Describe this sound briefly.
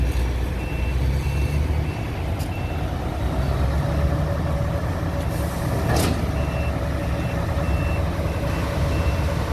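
Heavy diesel engine of a truck-mounted concrete pump running steadily at a construction site.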